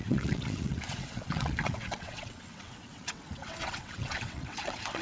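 Shallow muddy paddy water splashing and sloshing as people wade and dig through it, heaviest in the first two seconds, with a few sharp small clicks.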